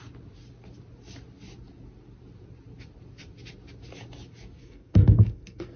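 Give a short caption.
Hands handling plastic containers of cornstarch chunks: faint scattered ticks.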